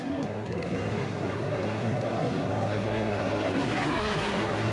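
Small motor scooter engine running as the scooter comes up the narrow alley and passes close by, getting louder to a peak about four seconds in.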